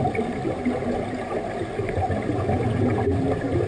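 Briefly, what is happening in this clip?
Scuba diver's exhaled breath bubbling out of the regulator, heard underwater.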